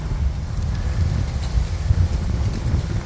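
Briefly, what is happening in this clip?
Wind buffeting the microphone in a low, fluttering rumble over an open beehive.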